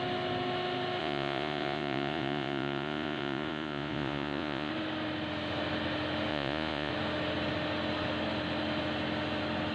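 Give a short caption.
Massey Ferguson 9500 Smart tractor's diesel engine running steadily under throttle.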